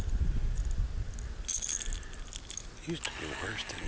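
Metallic clinking and jingling of a lipless crankbait's treble hooks and rattle as it is handled, with a sharp click shortly before the end, over a steady low rumble of wind on the microphone.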